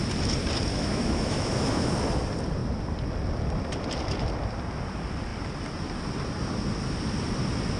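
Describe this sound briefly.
Ocean surf breaking and washing up over a stony beach, with wind buffeting the microphone.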